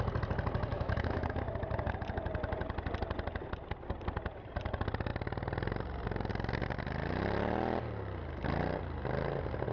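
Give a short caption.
Turbocharged 26 hp Briggs & Stratton 724cc V-twin engine driving a lawn mower, running steadily.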